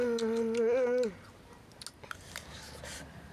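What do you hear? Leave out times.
Crunching bites and chewing of fresh green jujube fruit, heard as scattered short crisp clicks.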